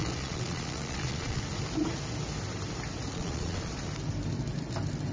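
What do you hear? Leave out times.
Skewered minced camel kebabs sizzling steadily on an electric tabletop grill, with a few sharp clicks.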